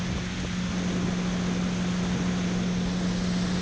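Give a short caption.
Pontoon boat's motor running steadily under way, a constant drone, with wind buffeting the microphone and water rushing past the hull.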